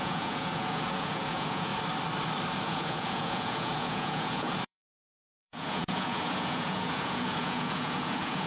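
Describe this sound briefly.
Steady, loud running of a cremation furnace's burners and blower.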